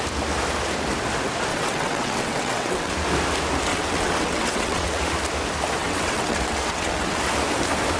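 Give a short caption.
Water splashing and churning steadily as front-crawl swimmers' arms and kicks break the surface of a pool lane, close by.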